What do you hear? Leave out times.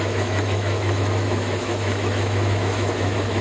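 A steady low machine hum under general building-site noise.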